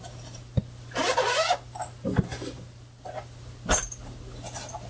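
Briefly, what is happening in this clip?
Unboxing handling sounds: scattered clicks, light knocks and rustling as an aluminium tripod is pulled out of its box and packaging and handled.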